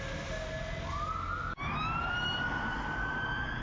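Emergency vehicle siren going by in London traffic. It sounds first as an alternating hi-lo two-note tone, then from about a second in as a wail rising steadily in pitch, with a brief dropout near the middle.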